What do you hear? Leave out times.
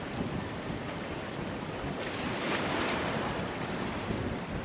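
Ocean surf.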